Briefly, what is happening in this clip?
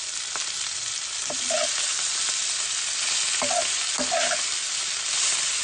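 Grasshoppers and chillies frying in oil in a steel kadai, a steady sizzle.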